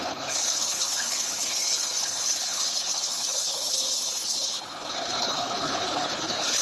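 Homemade circular sawmill blade sawing lengthwise through a johar log, a steady loud running noise with a high rasping hiss of the cut. The hiss drops out about four and a half seconds in and comes back about two seconds later.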